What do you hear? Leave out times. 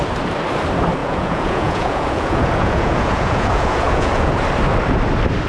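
Whitewater rapids rushing and churning around an open canoe, with wind buffeting the microphone.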